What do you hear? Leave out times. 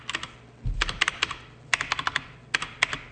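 Fast continuous typing on Durgod K320 TKL mechanical keyboards.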